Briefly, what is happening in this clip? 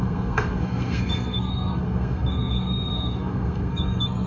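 A plastic scoop tapping and knocking against a plastic mixing bowl.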